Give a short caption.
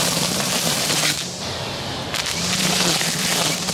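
String trimmer running at speed, its line cutting through tall grass with a dense crackling hiss over a wavering motor note.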